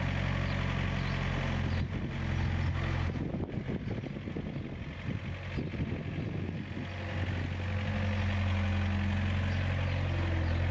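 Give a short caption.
Wacker Neuson 3503 mini excavator's diesel engine running steadily, rising and easing in turns as the boom, arm and bucket are worked and the machine slews.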